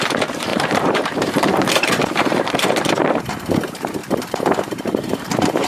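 Yacht's mast winch ratcheting in fast, irregular clicks as the crew winch in a halyard to hoist the sail.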